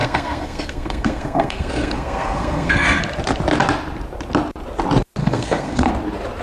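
Cardboard boxes and foam packing being handled: scattered rustling and scraping with a few light knocks.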